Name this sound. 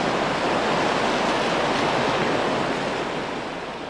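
ocean waves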